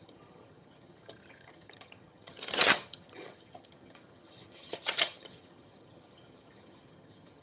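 A deck of Uno cards being shuffled by hand: two short shuffles, about two and a half seconds in and about four and a half seconds in, the first the louder.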